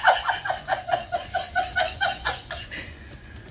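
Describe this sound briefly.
A woman laughing hard.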